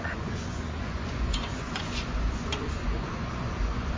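A few light metallic clinks of steel tools against an engine-block stud, over a steady low shop background noise.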